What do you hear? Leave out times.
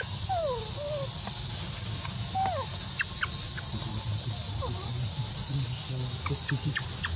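Steady high-pitched drone of insects.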